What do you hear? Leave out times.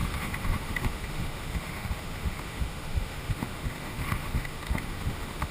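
Mountain bike rolling down dirt singletrack: a low rumble of tyres and rattling bike.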